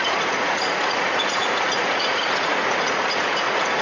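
Braiding machines running: a steady, dense mechanical clatter with faint scattered ticks.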